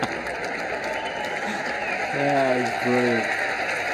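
Tennis stadium crowd noise, a steady hubbub, with a man's voice sounding twice a little past the middle, each time for about half a second.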